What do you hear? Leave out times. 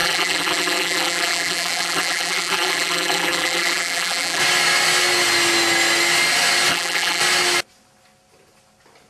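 Vacuum cleaner motor running steadily, with a strong hum whose pitch wavers slightly as the load changes, used to dry-clean fabric.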